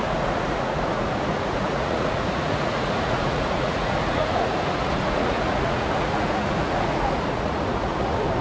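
Steady rushing wash of ocean surf on a beach, with faint voices of people in the background.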